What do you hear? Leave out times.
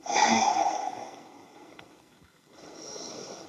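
A woman's soft breathing while she holds a standing yoga pose.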